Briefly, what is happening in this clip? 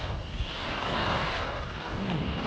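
Wind buffeting the action camera's microphone as the wearer skis downhill at about 30 km/h, a steady rumble.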